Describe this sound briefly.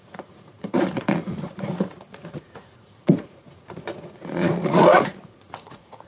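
Cloth rustling and being handled, with irregular bursts of scraping and a few sharp knocks close to the microphone.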